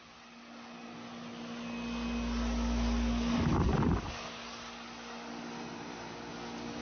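Outdoor heat pump condensing unit running: a steady electrical hum from the compressor under the fan's airflow. The airflow is heard as low wind noise on the microphone. It swells and peaks in a brief loud gust about three and a half seconds in.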